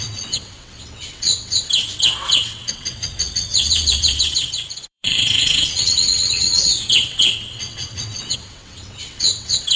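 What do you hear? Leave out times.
Looped recording of birdsong: rapid high chirps and trills.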